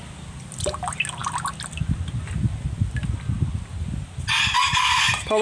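Thick rice-and-milk slurry poured from a plastic cup into the narrow neck of a plastic bottle, gurgling unevenly. Near the end comes a short, loud, harsh sound of about a second.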